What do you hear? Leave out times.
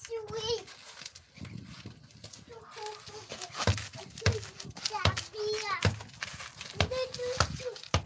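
A toddler's high-pitched babbling and wordless vocalising, in short calls throughout, with frequent short knocks and thumps mixed in.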